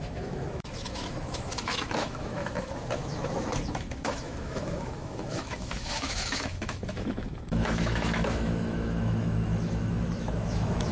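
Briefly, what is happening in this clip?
Skateboard on concrete: sharp, scattered clacks and slaps of the board being popped and landing.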